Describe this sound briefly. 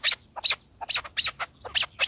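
Chukar partridge calling.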